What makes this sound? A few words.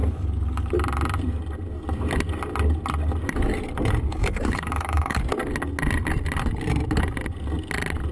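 outboard motor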